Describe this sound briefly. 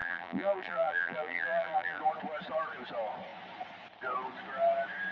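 AM CB radio traffic coming through a Ranger 2995DX base station's speaker.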